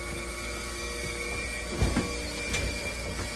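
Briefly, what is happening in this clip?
Dialysis machine running with a steady mechanical hum and a thin high whine. Scattered sharp clicks and knocks come from its tubing and panels being handled.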